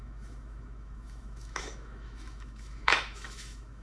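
Handling sounds from spice rub being spooned out and pressed by hand into a raw pork shoulder on a metal sheet pan: soft scuffs and rubs, with a sharper clack about three seconds in. A low steady hum runs underneath.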